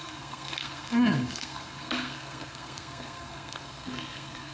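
Meat and jalapeño slices sizzling on the hot pot's grill plate, a steady frying hiss. About a second in, a short hum falling in pitch comes from one of the eaters, and a sharp click follows a second later.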